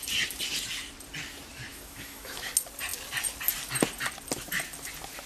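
A dog making short excited sounds as it bites at the spray from a garden hose, with the water spattering. There is a run of short hisses and clicks, the sharpest click a little past the middle.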